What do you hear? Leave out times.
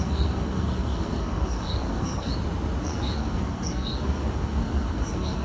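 Small birds chirping.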